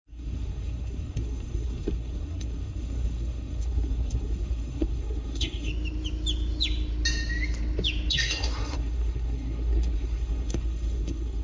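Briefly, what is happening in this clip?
Steady low rumble of a car driving slowly through a flooded road, heard from inside the cabin, with faint regular ticks.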